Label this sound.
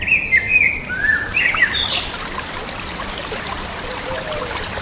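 bird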